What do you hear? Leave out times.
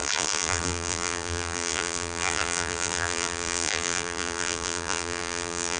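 Paper being folded and creased by hand into an origami model.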